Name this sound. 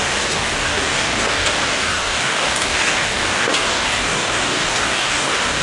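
rain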